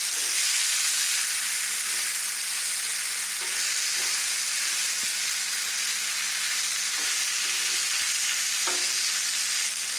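Boiled taro (kochu) and ground spices sizzling steadily in hot oil in a wok as they are stirred and mixed.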